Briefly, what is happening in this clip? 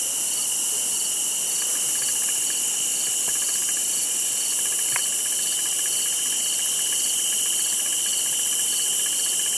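Steady evening insect chorus, an unbroken high trilling.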